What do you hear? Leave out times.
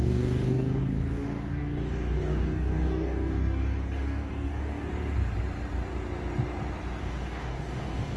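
Siemens Combino tram running, a low rumble with the whine of its electric traction motors rising and falling in pitch.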